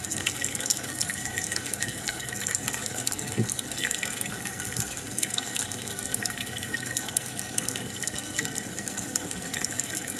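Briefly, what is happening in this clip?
Aquarium air bubbler and filter: water bubbling and trickling steadily, with many small pops and drips.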